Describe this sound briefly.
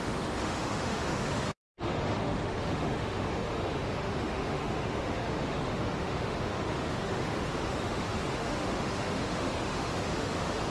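Steady rush of whitewater pouring over a low dam spillway and churning through rapids.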